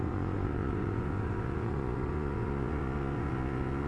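Motorcycle engine running at steady revs while riding, a constant drone with no change in pitch.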